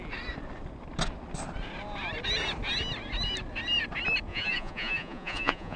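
A mixed colony of waterbirds calling as it is spooked off its island: a rapid, overlapping chorus of short, arching honking calls over a low rumble of wind and water.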